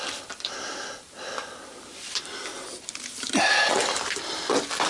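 A person breathing close to the microphone, with a louder breath about three seconds in and a couple of sharp scuffs on rocky ground soon after.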